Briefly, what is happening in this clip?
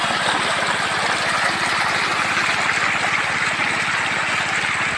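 Small engine-driven water pump running steadily, with water rushing and gurgling as the pond is pumped out.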